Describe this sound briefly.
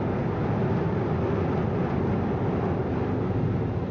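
Steady drone of a moored car ferry's engines and machinery running, with a few faint steady low tones in an even rumble.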